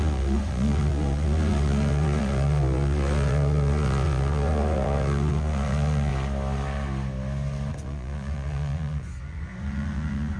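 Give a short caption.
Mud-racing truck's engine revving hard under load, its pitch rising and falling repeatedly as it churns through a mud hole.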